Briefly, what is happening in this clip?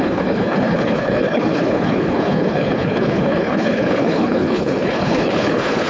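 Freight train of hopper wagons rolling past close by: a steady rumble of wheels on rail.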